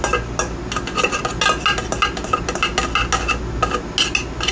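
Metal spoon stirring dry cat kibble in a plastic bowl: a run of quick, irregular clicks and rattles as the pellets knock against the spoon and the bowl.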